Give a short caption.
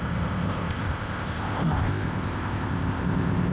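Dodge Challenger R/T's 5.7-litre Hemi V8 accelerating on the freeway, heard from inside the cabin.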